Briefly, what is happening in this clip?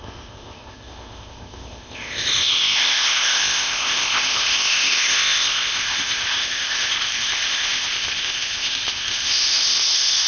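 Marinated chicken breasts sizzling on a hot ridged grill pan.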